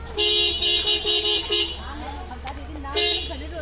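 A vehicle horn tooting in a quick run of short honks for over a second, then one more short honk about three seconds in.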